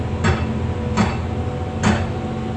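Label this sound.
hammer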